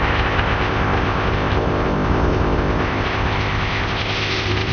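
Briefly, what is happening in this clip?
Go-kart engine running hard on track, its pitch rising and falling as the driver lifts and accelerates through corners, with wind noise on the microphone.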